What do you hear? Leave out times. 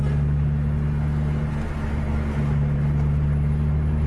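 Engine and road noise of a vehicle driving at speed: a steady low engine drone whose pitch steps down and up a few times.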